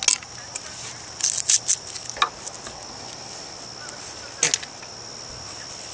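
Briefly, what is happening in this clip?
Handling noise as Mentos are loaded into a PVC launch tube: a few scattered sharp clicks and knocks.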